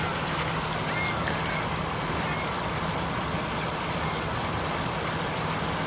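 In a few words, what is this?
goose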